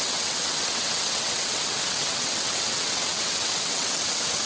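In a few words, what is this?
stream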